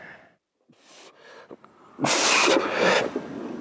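About two seconds of near silence, then a few heavy, noisy breaths and a sharp knock just before the end.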